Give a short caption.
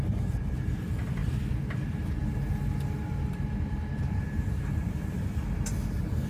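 Steady low rumble of an express passenger train running at speed, heard from inside the carriage, with scattered clicks from the wheels on the track.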